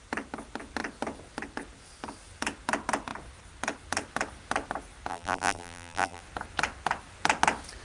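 Chalk writing on a blackboard: a quick, irregular run of small taps and clicks as the chalk strikes and drags across the board.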